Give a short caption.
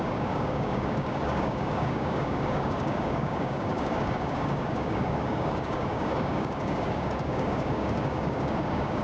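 Steady running noise of a vehicle at cruising speed on the road: tyre and wind noise with a low, even engine drone.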